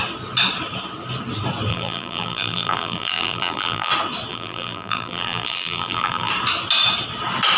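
Plates and bowls clinking and clattering now and then as people eat off them by hand: about half a dozen short, sharp clinks.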